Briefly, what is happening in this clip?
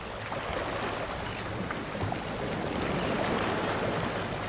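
Gentle surf washing on a sandy shore with wind, the noise swelling and easing a few times.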